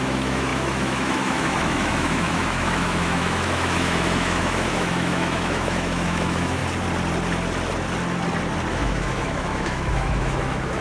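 Fast-flowing rocky desert creek running, a steady rush of water.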